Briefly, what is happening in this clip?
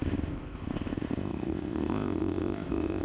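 Motocross dirt bike engine under riding load.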